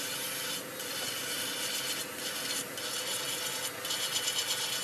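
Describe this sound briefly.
A hand file rasping and rubbing over metal in uneven strokes.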